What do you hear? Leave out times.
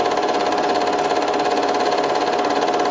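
Steady mechanical hum of an 8mm film projector running, with a constant whine that never changes.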